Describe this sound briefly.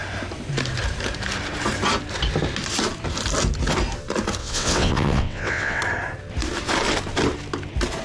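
Utility knife cutting and prying through the plastic shell and foam insulation of a water cooler, with irregular cracking and scraping and a few short squeaks as the pieces are torn apart by hand.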